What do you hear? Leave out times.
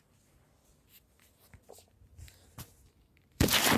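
Phone microphone rubbing against clothing as it is handled.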